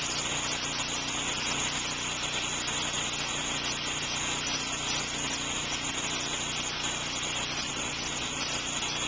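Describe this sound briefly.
Two handheld rotary polishing tools running steadily against wet window glass, grinding away acid-etched graffiti. The machine noise is loud and unbroken.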